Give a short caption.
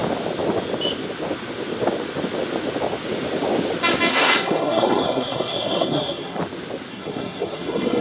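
Road and engine noise heard from inside a moving vehicle, with several short vehicle horn toots sounding through the traffic.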